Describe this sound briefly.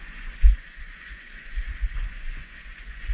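Chilli crab sauce simmering in a steel wok on a portable gas burner, with a steady hiss and a few sharp clicks of the ladle and spatula against the wok. Low rumbling bumps on the microphone.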